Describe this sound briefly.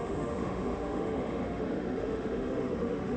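Radio-controlled hydraulic excavator running with a steady engine-like drone as it slews and folds its boom down onto the trailer.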